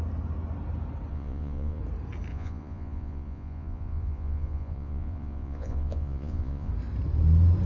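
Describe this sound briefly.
A car door of a 2016 Hyundai Tucson.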